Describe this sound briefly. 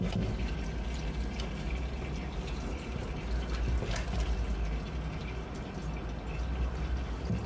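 Kitchen shears cutting up a cooked whole chicken.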